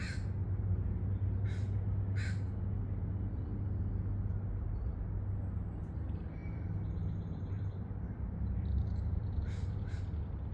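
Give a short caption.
A crow cawing in short harsh calls.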